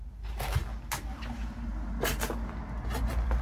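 Irregular sharp clicks and light knocks, about seven in all, over a steady low rumble.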